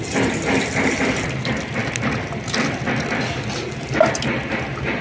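Thick curry of cauliflower, potatoes and prawns sloshing and sliding out of a metal kadai into a steel bowl. A single sharp metallic clink rings out about four seconds in.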